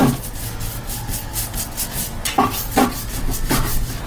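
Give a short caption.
A metal blade cutting down through a large ball of soft bread dough, with about six short scrapes and knocks as it presses and drags on a floured wooden tabletop.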